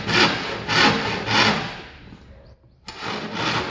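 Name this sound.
handsaw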